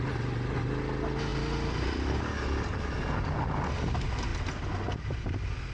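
Yamaha Ténéré 700 motorcycle's 689 cc parallel-twin engine running under way off-road, its note rising and falling with the throttle and dropping off about five seconds in.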